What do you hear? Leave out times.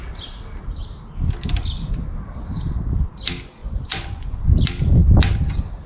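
Torque wrench working on a motorcycle's crash-bar mounting bolts: sharp metal clicks, some single and spread apart.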